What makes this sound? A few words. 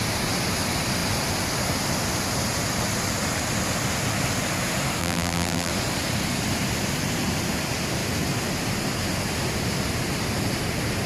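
rushing noise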